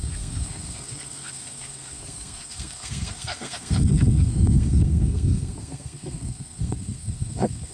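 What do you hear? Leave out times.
German Shepherd puppies playing and scuffling on grass.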